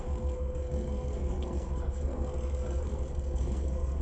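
AnsaldoBreda driverless metro train running through a tunnel, heard from inside the car: a steady low rumble of wheels on rail under a constant whine, with a faint click or two.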